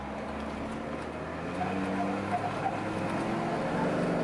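Dodge Ram 2500's V10 gasoline engine pulling the truck under acceleration, heard from inside the cab, getting louder and rising slightly in pitch as it revs up, over a steady rumble of road noise.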